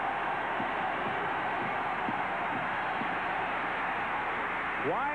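Steady stadium crowd noise at a football game, dull and thin as on an old TV broadcast. A man's voice comes in near the end.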